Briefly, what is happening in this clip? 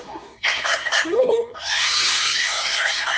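Baby laughing hard in three long bouts.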